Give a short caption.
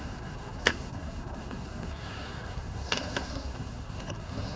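Irregular light metallic clicks and taps from hands working a return spring onto the greased fulcrum pin of a WW2 Weasel starter's shift lever.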